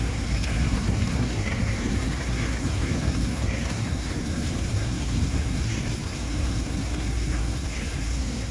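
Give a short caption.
Fountain jets splashing steadily into a shallow basin, an even hiss of falling water.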